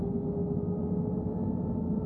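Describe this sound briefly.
Inside the cabin of an Airbus A321-212, the engines (CFM56 turbofans) running at low power while taxiing.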